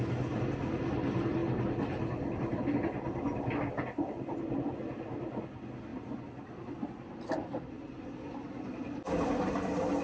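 Train running, a steady rumble heard from inside the carriage, with two sharp clicks near the middle. It gets suddenly louder about nine seconds in.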